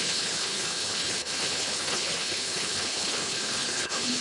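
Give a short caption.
Flatbed CO2 laser cutting machine running while it cuts acrylic sheet.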